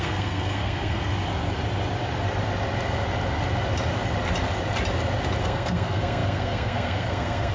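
Wooden spoon stirring and scraping a shredded chicken and chana dal mixture as it fries dry in a pot over a gas flame, with a few light knocks of the spoon on the pot. A steady low hum runs underneath.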